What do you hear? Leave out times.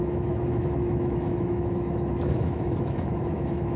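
Truck cab interior while driving: steady engine and road rumble with a constant droning tone and a few faint light rattles.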